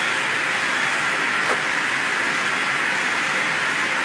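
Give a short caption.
Steam veneer dryer running.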